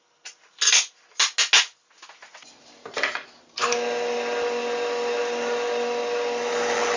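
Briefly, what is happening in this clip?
A table saw runs and cuts plywood.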